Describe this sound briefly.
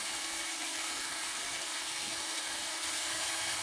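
Three-head CNC wood lathe cutting three spinning wooden balusters at once: a steady hiss of wood being shaved over a low, even machine hum.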